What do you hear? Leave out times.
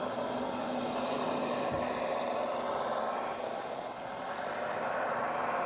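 A radio-controlled model tractor driving, its small electric drive and gears making a steady whirring, grinding noise over a constant low hum.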